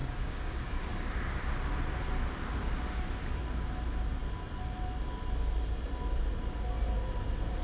建功二路46巷, East Dist., Hsinchu City - Community small park
in the Community small park, Ambulance sound, traffic sound, Binaural recordings, Sony PCM D100+ Soundman OKM II
East District, Hsinchu City, Taiwan, 6 October 2017